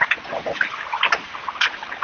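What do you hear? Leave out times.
Small dogs' claws ticking on paving stones as they walk on leashes: faint, irregular quick clicks.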